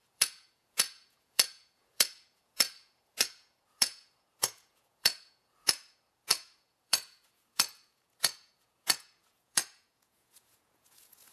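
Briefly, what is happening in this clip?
A hammer driving a half-inch steel rebar stake into the ground.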